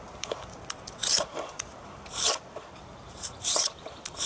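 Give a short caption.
A steel edge being honed on a DMT extra-fine credit-card diamond whetstone: short, irregular scraping strokes, dozens of them.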